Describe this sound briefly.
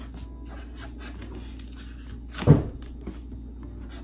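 Pen writing on small paper slips: a run of short, light scratchy strokes as numbers are written.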